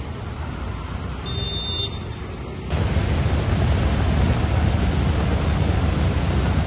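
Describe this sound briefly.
Heavy rain pouring onto a flooded street.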